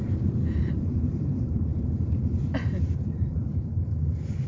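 Car cabin noise while driving: a steady low rumble of engine and road, with one short click or knock a little under three seconds in.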